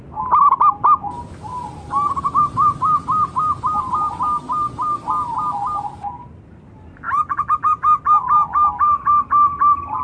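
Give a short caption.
A group of local zebra doves (perkutut) cooing, recorded as a lure to set other perkutut singing. Short staccato coo phrases are heard throughout, with overlapping calls at slightly different pitches.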